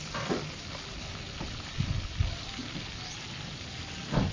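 Catfish sizzling as it cooks over a wood fire, a steady hiss with a few soft low knocks about one and a half seconds in and near the end.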